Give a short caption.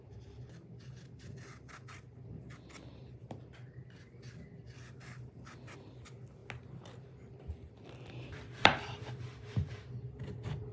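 Kitchen knife cutting cucumbers on a wooden cutting board: irregular sharp knocks of the blade against the board.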